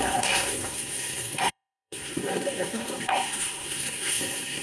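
Wooden spatula stirring and scraping fried rice around a metal wok, the rice sizzling in the oil, with a handful of sharper scrapes against the pan. The sound cuts out completely for a moment a little over one and a half seconds in.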